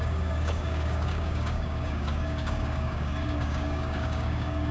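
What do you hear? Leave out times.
Case tractor's diesel engine running steadily under load, heard from inside the cab while pulling a seed drill across the field. A deep, even hum, with scattered light clicks and rattles.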